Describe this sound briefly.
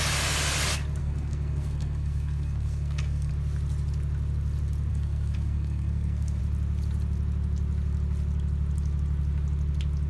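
Water spraying from a soft-wash sprayer as a loud, steady hiss over the even hum of its motor.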